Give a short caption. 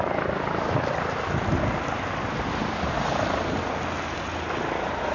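Eurocopter EC135 police helicopter flying low overhead: a steady drone of rotor and turbines with the rotor's low beat underneath, swelling and easing a little as it circles.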